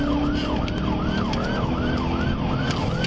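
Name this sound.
police siren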